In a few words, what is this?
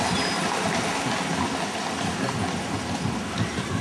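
vehicle engine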